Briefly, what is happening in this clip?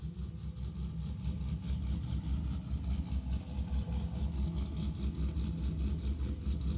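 Camaro SS's 5.7-litre LS1 V8 with ported heads and a Texas Speed 228R camshaft idling with a choppy, pulsing lope through its exhaust.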